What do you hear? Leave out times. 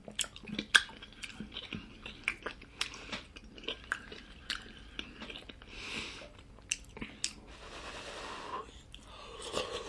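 A person eating ground-meat soup by the spoonful close to the microphone.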